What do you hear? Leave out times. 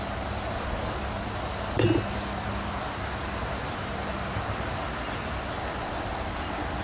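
Insects chirring steadily at a high pitch, two even high tones without a break.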